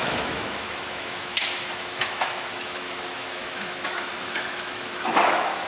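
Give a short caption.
Scattered sharp metal clicks and knocks of parts and tools being handled on a motorcycle's rear wheel, axle and chain.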